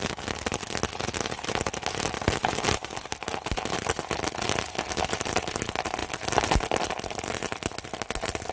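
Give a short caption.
Handheld tube firework spraying sparks.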